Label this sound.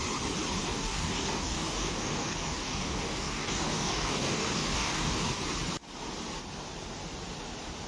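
waterfall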